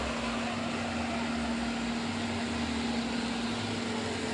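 Diesel generator set running steadily: a low throbbing engine rumble with a steady hum over it.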